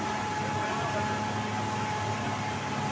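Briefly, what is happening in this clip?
Twin Honda four-stroke outboard motors running at speed, a steady drone with a constant whine above it, mixed with the rush of wind and water past the speedboat.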